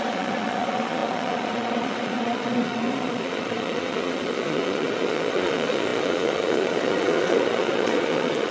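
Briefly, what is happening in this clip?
Rhaetian Railway metre-gauge electric train passing through the station: the rolling rumble of the coaches with steady whining tones from the electric traction equipment.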